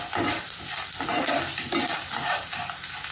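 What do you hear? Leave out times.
Spatula stirring and scraping a mix of lentils, shallots, garlic, red chillies and coconut around a non-stick frying pan, in irregular strokes and taps over a faint sizzle of the ingredients sautéing.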